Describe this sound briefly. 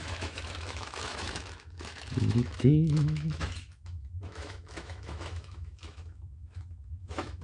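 Clear plastic parts bags crinkling and rustling as they are rummaged through and lifted out, in irregular bursts with short pauses.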